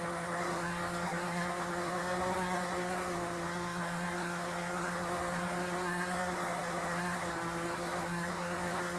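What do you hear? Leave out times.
Cheerson CX-20 quadcopter's brushless motors and propellers whining steadily in flight, heard from its own onboard camera.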